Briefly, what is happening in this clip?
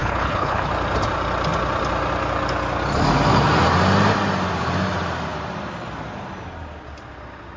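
Volvo FM 450's six-cylinder diesel idling steadily, slowly growing louder.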